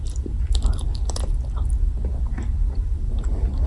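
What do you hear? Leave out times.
Bubble gum mouth sounds.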